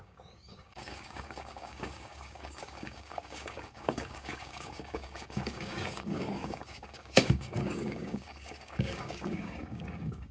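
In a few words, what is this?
cooking pot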